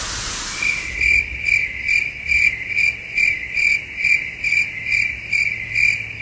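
Cricket chirping steadily, about two and a half chirps a second over a low hum, starting about half a second in.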